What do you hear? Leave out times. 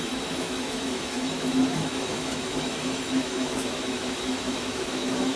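Electric welding arc burning steadily on the microwave transformer's steel core: an even hiss and buzz with a low hum and a faint high whine.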